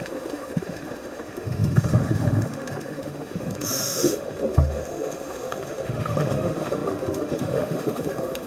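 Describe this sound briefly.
Scuba diver breathing through a regulator underwater.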